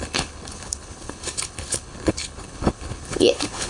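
Trading cards in plastic holders being handled and laid out, with one sharp click about half a second in, then a few faint ticks and rustles.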